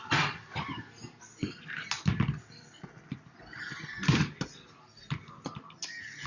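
Plastic toy dinosaurs knocked and tapped against a wooden floor, irregular sharp knocks with the loudest about four seconds in, and some faint vocal noises from a child in between.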